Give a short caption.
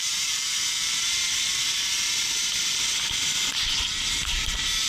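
Racing kart engine heard onboard at speed.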